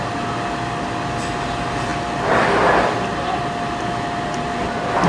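Steady background hum with one constant mid-pitched tone. Over it come two short scraping, rustling handling noises, about two seconds in and again near the end, as the plastic handlebar switch housing of a motorcycle is worked open by hand.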